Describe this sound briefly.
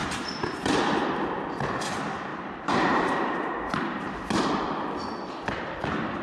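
Tennis rally in a sports hall.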